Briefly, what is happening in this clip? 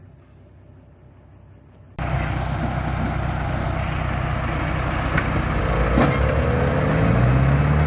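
Heavy machinery's engine working under load while pulling an overturned cattle trailer out of the mud.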